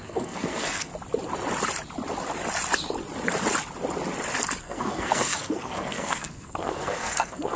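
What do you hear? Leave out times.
Footsteps wading through shallow floodwater.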